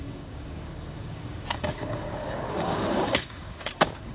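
Skateboard wheels rolling on pavement, growing louder about two seconds in and stopping abruptly, followed by a few sharp clacks of the board, the loudest about four seconds in.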